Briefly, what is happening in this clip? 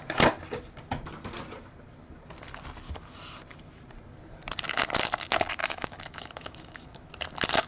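Plastic wrapping on a sealed box of baseball cards crinkling, crackling and tearing as the box is opened.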